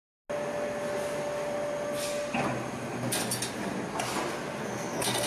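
Closed-type steel buckle-forming machine running, its press tooling striking with sharp metallic clacks roughly once a second over a steady mechanical hum and a faint steady whine.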